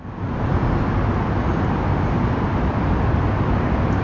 High Level Bridge, Newcastle, UK
First major bow-string girder bridge, built between 1847-1849.